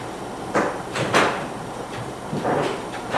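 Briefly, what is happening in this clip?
Incidental room noise during a silent piano piece, no notes played.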